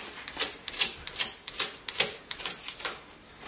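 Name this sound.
clicking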